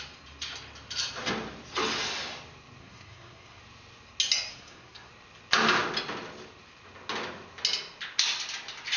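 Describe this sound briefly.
Irregular metal knocks, clanks and scrapes as a square-tubing shelf is handled and set against a sheet-metal backsplash, with a few longer scraping slides among the sharp taps.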